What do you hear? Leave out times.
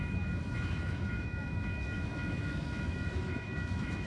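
Double-stack container cars of a long CPKC intermodal freight train rolling past: a steady rumble of wheels on rail with a few sharp clanks from the cars. Over it a grade-crossing bell rings steadily.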